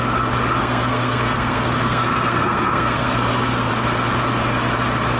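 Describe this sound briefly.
Steady low hum and rushing water of a reef aquarium's circulation pumps running.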